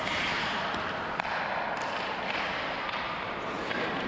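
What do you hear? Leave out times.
Ice hockey play: skate blades scraping and carving across the ice, with a few sharp knocks of stick and puck.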